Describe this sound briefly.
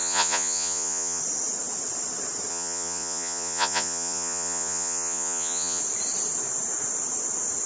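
Steady high-pitched buzzing of a summer insect chorus.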